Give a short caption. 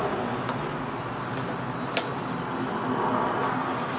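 Soft handling sounds of bookbinding thread being drawn and knotted at a journal's spine with a pick.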